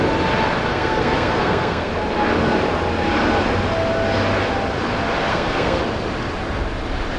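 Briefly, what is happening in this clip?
Jet engines of an Airbus A350 (Rolls-Royce Trent XWB turbofans) at takeoff thrust as the airliner finishes its takeoff roll, lifts off and climbs away.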